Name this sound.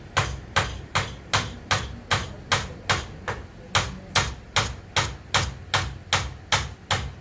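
hammer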